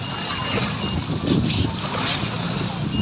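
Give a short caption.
Small waves lapping and splashing against the shoreline in uneven surges, with wind buffeting the microphone.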